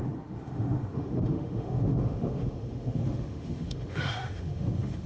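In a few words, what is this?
thunderstorm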